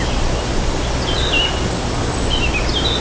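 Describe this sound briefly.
Woodland ambience: a steady outdoor hiss with small birds chirping now and then.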